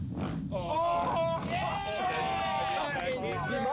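A dirt bike's engine running with a low, fast pulse. From about a second in, people's drawn-out shouts ride over it.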